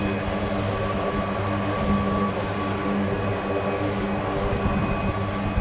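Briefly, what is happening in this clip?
McDonnell Douglas KC-10 Extender's three General Electric CF6 turbofans running at low power as the tanker taxies: a steady whine of several high tones over a low drone.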